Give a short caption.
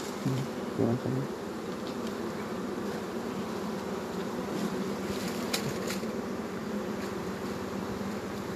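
Honeybees buzzing steadily around an opened wooden hive, a continuous hum with single bees passing close now and then.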